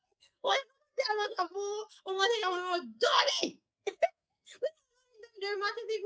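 A woman's voice preaching in long, emphatic, drawn-out phrases, with held notes and a falling slide in pitch about three and a half seconds in.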